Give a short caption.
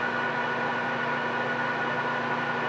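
PM1660 manual engine lathe running steadily at about 600 RPM, a constant gear whine over the motor hum, while a carbide insert takes a turning pass on a 6061-T6 aluminum bar.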